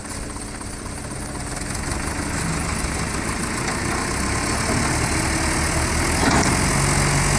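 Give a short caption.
Mitsubishi Canter dump truck's diesel engine running and rising in speed as it drives the hydraulic hoist to tip up the loaded bed.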